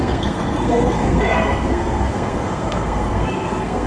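Street ambience: a steady low traffic rumble with brief snatches of passers-by's voices.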